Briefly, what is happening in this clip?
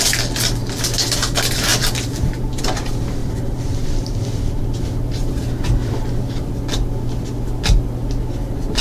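A 2014 Panini Contenders football foil pack being torn open and its cards handled: crinkling wrapper and the rustle and click of cards sliding against each other.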